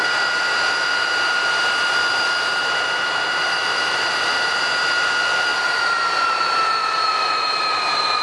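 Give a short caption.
Aircraft jet engine mounted on a railway flat-bed truck, running with a loud rush of exhaust and a steady high whine.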